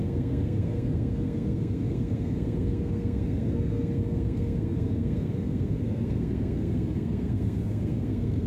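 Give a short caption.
Steady cabin noise inside an Airbus A320 airliner in flight: the low, even rush of airflow and jet engines, with a faint steady hum above it.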